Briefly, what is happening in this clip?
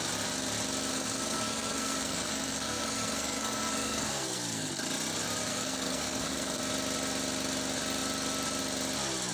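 Small 950-watt portable generator's two-stroke engine running with a bulb on its output.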